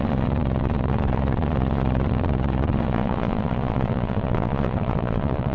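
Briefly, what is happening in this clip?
2002 Buell Blast's 500 cc single-cylinder engine running through a large aftermarket exhaust while being ridden, heard close from the rider's helmet. The engine note is loud and shifts several times as the revs change.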